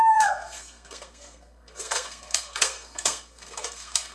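A child's high, held shout ends about half a second in. From about two seconds in comes a quick run of sharp plastic clicks and rattles, from a toy foam-dart blaster being handled and primed.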